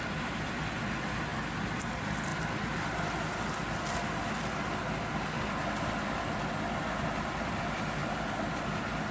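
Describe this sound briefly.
Yanmar rice combine harvester's diesel engine and threshing machinery running steadily, close by.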